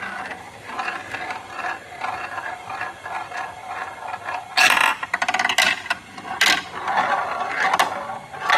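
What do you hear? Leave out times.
Glass marble rolling and clattering through a plastic marble run.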